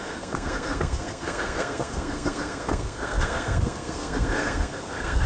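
Footsteps on a dirt forest trail, irregular knocks at a walking pace, with low wind rumble on the microphone.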